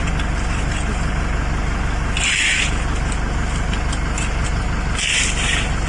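Tractor engine running steadily off-camera, a low, evenly pulsing hum, with three brief hissing rushes over it.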